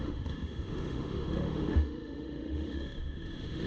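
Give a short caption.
Off-road dirt bike engine ridden hard on a trail, the throttle opening and closing so the engine note rises and falls.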